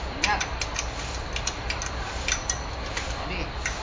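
Irregular metallic clinks and ticks of a hand wrench working the mounting bolts of a truck air compressor, over a steady low hum.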